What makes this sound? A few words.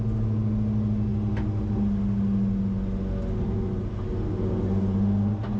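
car engine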